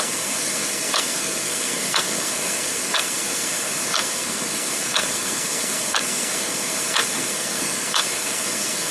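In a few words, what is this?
pen on paper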